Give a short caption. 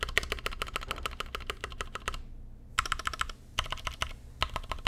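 Typing on an Idobao ID80 75% mechanical keyboard fitted with Cherry MX Black linear switches and PBT keycaps.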